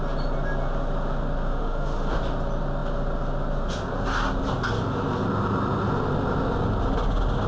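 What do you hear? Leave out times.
Mercedes-Benz Citaro G C2 articulated bus's engine running steadily.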